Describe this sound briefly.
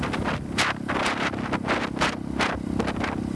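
Dirt bike engine running at a steady pace while riding a dirt trail, with repeated gusts of wind buffeting the microphone.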